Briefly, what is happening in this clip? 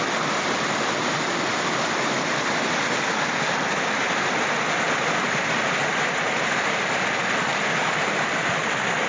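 A shallow forest creek rushing over flat rock into small rapids and white water: a steady, unbroken rushing of water.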